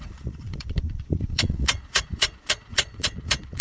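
Ball-peen hammer striking a steel pin punch to drive the cross pin into a Hi-Lift jack's climbing mechanism: one sharp metal tap, then after a short pause a run of about nine quick, ringing taps, three to four a second.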